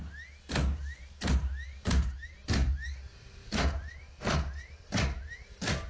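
A DeWalt cordless framing nailer drives nails into wood sheathing about nine times in a steady run, roughly one every two-thirds of a second. Before each shot there is a short rising whine as the tool's motor spins up, then a sharp bang.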